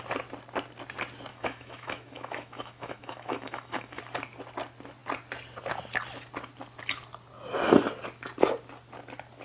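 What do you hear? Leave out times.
Close-miked chewing and biting of food eaten from a bowl of jjamppong, a steady run of small wet clicks and crunches.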